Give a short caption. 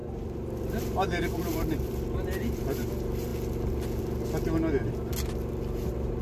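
Car engine running, a steady low hum heard from inside the cabin. A few short voice sounds come over it.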